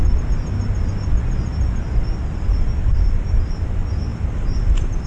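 An insect calling in high, rapid, regular pulses over a steady low rumble of wind on the microphone, with a single short click near the end.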